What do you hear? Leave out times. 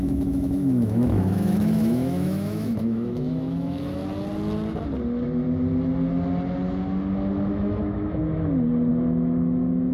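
Porsche 911 Turbo's twin-turbo flat-six launching hard down a drag strip.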